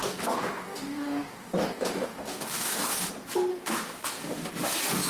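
Handling noise from unpacking: several sharp knocks and clicks, and two longer stretches of crinkling rustle from packaging in the second half, as the iMac's power cable is unwrapped and set down.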